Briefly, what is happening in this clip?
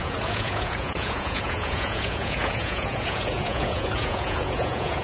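Heavy rain falling on pavement and rainwater streaming across the road surface, a steady rushing noise.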